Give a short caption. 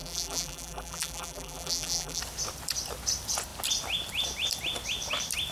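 Close-up chewing and crunching of spicy stir-fried frogs, with scattered sharp crunches.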